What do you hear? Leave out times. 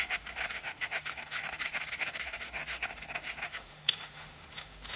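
Stainless-steel spoon scraping solidified phase-change material off a concrete floor in rapid repeated strokes.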